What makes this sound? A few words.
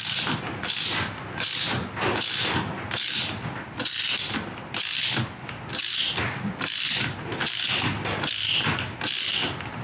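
ratchet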